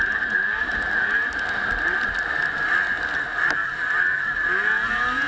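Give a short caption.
A motor vehicle's engine running while driving, over a steady hiss.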